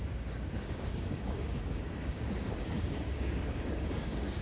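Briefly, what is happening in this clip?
Freight train cars rolling past at speed: a steady low rumble with wheels clicking over the rail joints.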